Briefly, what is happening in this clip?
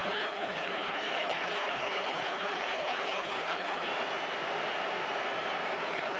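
Steady, loud noise of a large football stadium crowd, thousands of supporters shouting and cheering, with no break in it.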